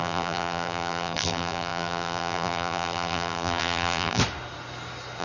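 Two sharp mechanical clicks about three seconds apart from a cassette tape deck's transport mechanism, over a steady low hum.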